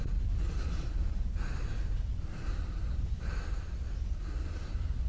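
A walker's breathing, soft puffs about once a second, over a low steady rumble.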